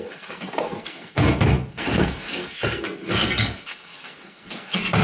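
Heavy thuds and knocks: two loud ones about one and a half seconds in, smaller knocks and rattles after them, and another loud thud near the end.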